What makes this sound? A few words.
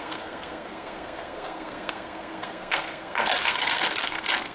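plastic bag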